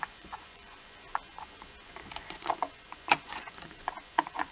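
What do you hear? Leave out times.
Irregular clicks and knocks of hard plastic trim being handled on a Mercedes W212 steering wheel, with the wheel shifted about on a wooden table.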